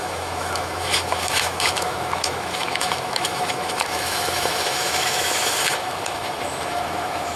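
About a dozen faint, sharp clicks and light rustles of handling close to the microphone, scattered over a few seconds with the loudest two near the middle, over a faint steady hum.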